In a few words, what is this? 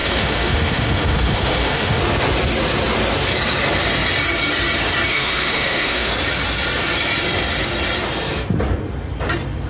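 refrigeration equipment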